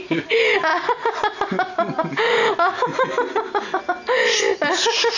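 High-pitched laughter in quick, repeated bursts, with breathier stretches partway through and near the end.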